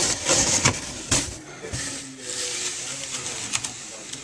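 Corrugated cardboard scraping and rustling as a hand moves inside a box with cardboard divider panels. Several sharp scrapes come in the first second and a half, then it goes fainter.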